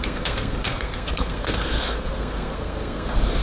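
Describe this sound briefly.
Typing on a computer keyboard.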